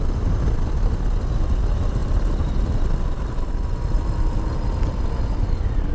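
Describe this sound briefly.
Harley-Davidson V-twin motorcycle cruising at steady road speed, its engine running under heavy wind and road noise on the rider's mic.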